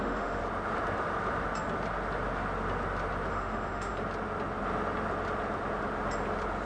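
Fishing boat's engine running steadily underway, a loud even drone heard from inside the cabin, with a few faint ticks about two seconds apart.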